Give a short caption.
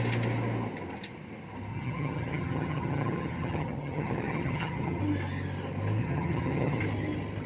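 JCB backhoe loader's diesel engine working under load.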